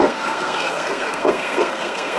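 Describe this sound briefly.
Diesel-hydraulic locomotives running, a steady hum with a faint high whine, broken by a few short, sharp sounds.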